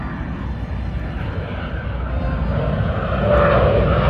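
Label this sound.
airplane engine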